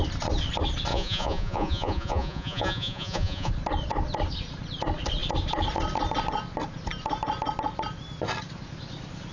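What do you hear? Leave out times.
Cleaver chopping garlic on a wooden chopping board.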